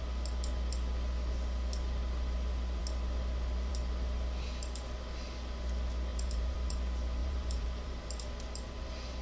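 Computer mouse clicking at irregular intervals, roughly one or two sharp clicks a second, as anchor points are selected and dragged, over a steady low electrical hum.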